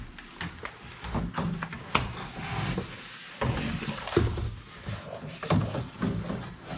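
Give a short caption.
Irregular thumps, knocks and rustling from someone moving about and working in a cramped under-stairs closet while handling a coil of electrical cable.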